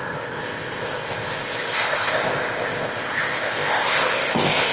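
Ice hockey play on an indoor rink: a steady wash of skating and rink noise, then one loud, sharp hit about four and a half seconds in as the play reaches the net.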